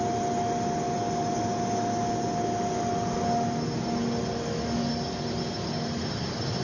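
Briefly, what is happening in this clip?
Cummins KTA50 G8 V16 turbocharged diesel generator set running steadily.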